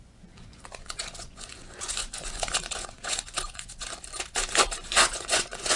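Foil wrapper of a basketball trading-card pack being torn open and crinkled by gloved hands. The rapid crackling starts about half a second in and gets louder as the wrapper is pulled apart.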